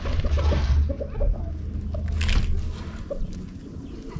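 A few soft hen clucks over a low steady rumble, with a short rustle about two and a half seconds in.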